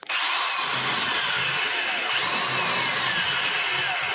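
Electric hand drill starting up and running steadily as its bit bores a screw hole through the sheet-metal base frame of an air-conditioner outdoor unit, with falling whines from the bit cutting the metal.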